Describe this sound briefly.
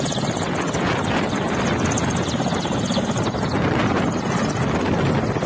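Mil Mi-8-family twin-turbine helicopter at take-off power as it lifts off and climbs away overhead: a loud, steady din of rotor and turbine noise.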